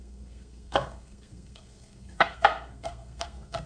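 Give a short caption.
Chef's knife chopping nopal cactus paddles on a wooden cutting board: irregular knocks of the blade on the board.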